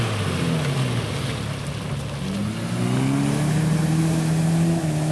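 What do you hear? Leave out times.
Off-road 4x4 engine revving hard under load in deep mud.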